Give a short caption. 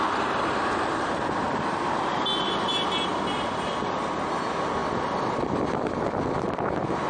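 Motor scooter riding through city traffic, its engine running under steady road and wind noise, with other vehicles' horns tooting now and then.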